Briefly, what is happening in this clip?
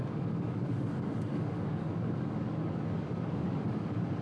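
Steady road noise inside a car's cabin cruising at highway speed: tyre and engine noise as an even low drone with a faint steady hum.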